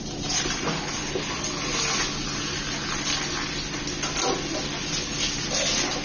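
A canned drink poured from the can into a glass of ice cubes, a steady running and splashing of liquid. A few sharp clinks come in, the loudest about four seconds in.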